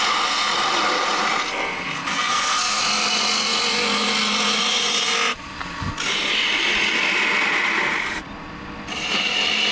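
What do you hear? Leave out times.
Hand-held turning tool cutting a spinning hardwood furniture leg on a wood lathe: a rough scraping hiss, broken by short gaps as the tool comes off the wood.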